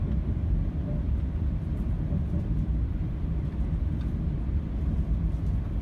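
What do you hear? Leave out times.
Steady low rumble of a passenger train running on the rails, heard from inside the carriage.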